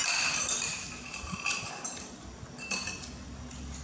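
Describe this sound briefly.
Metal spoons clinking and scraping against ceramic plates and bowls in many irregular, sharp strikes that ring briefly.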